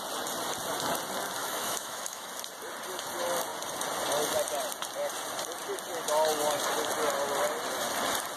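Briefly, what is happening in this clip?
Dense, rain-like crackling and popping from a glowing lava flow pushing into burning trees and brush.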